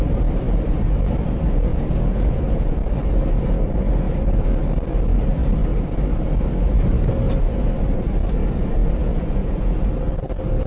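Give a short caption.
Steady low rumble of a truck's engine and tyres at highway speed, heard inside the cab, with a faint steady tone over it.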